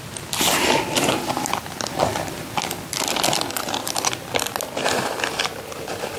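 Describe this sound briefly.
Plastic freezer bag crinkling and rustling as crumbled soil is tipped into it, with irregular crunches and crackles of the soil and bag.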